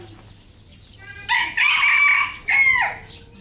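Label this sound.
rooster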